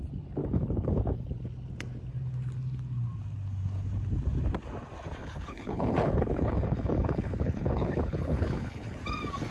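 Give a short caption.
Toyota Tacoma pickup's engine running and revving as it climbs a loose dirt slope, the pitch stepping up a few times.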